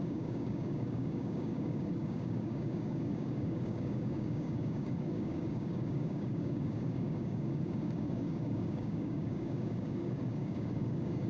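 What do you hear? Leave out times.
Cabin noise inside a Boeing 737-800 in flight: the steady sound of its CFM56-7B turbofan engines and the airflow past the fuselage, with a steady hum running through it.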